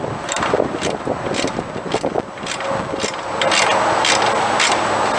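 Hand wrench working a bolt on a garden-tractor snowplow's steel mounting bracket: short metallic clicks about twice a second, louder in the second half.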